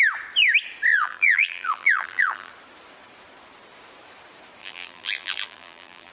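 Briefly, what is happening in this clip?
Superb lyrebird singing.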